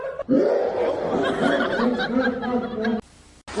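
A person laughing in a long run of quick, short chuckles that cuts off abruptly a little after three seconds in.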